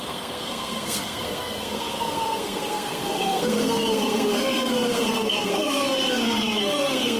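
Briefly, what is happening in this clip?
Class 323 electric multiple unit running into the platform, its traction motors whining in several tones that fall steadily in pitch as it brakes, over the rumble of its wheels.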